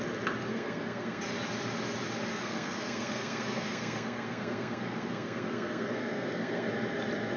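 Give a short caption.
Steady hiss of a wok of soup broth heating over a gas burner turned up high, being brought to the boil.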